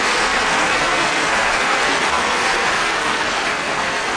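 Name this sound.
applause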